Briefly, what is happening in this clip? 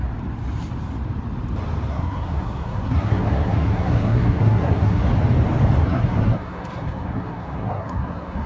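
Steady rush of city traffic noise and wind on the microphone, heard from a bicycle riding along a street.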